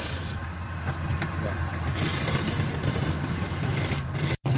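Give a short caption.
Wood lathe running with a steady hum while a hand-held chisel scrapes and cuts the spinning wood, the rough cutting hiss coming and going in strokes.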